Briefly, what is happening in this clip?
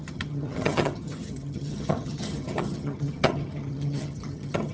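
Athletic tape being pulled off the roll and torn while it is wrapped around an ankle: scattered short rips and crackles over a steady low room hum.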